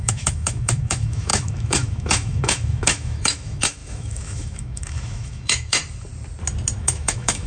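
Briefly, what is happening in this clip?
Farrier's hammer tapping on the nails of a steel horseshoe in a horse's hoof.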